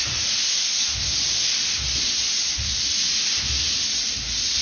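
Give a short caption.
Manual pole sander rubbing back and forth across the joint compound on a drywall ceiling.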